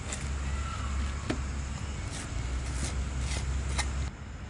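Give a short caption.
A steel cleaver slicing through grilled pineapple on a banana leaf.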